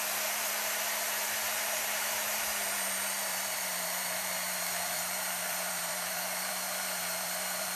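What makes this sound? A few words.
band saw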